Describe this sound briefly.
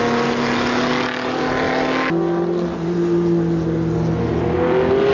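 Porsche Carrera 6 (906) racing car's two-litre SOHC flat-six running hard on track, its note climbing with the revs and dropping as it lifts off.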